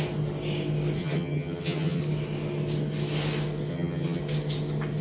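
A steady low hum, with a few faint light clicks and soft rustles over it.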